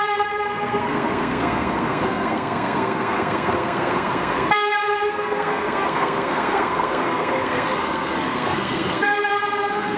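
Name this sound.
subway train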